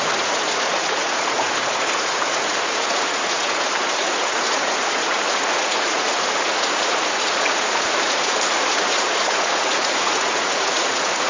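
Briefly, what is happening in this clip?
Heavy rain falling steadily: an even hiss with faint scattered ticks of single drops.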